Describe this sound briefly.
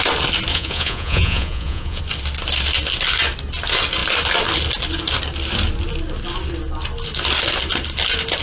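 Plastic trading-card pack wrappers crinkling and tearing in repeated bursts as packs are opened and the cards are handled.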